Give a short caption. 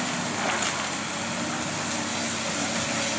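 Hydraulic excavator running steadily with a held engine and hydraulic tone while it tears down a brick and timber building, the wreckage crunching, cracking and falling in irregular crashes.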